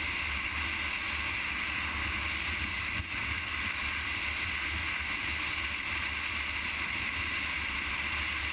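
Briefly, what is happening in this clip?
Steady wind rush and low rumble on the microphone of a camera mounted to a vehicle moving along an asphalt highway, even and unchanging throughout.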